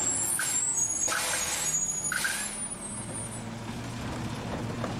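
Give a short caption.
Crane Carrier garbage truck's air brakes hissing in three short blasts with a high-pitched squeal as it comes to a stop.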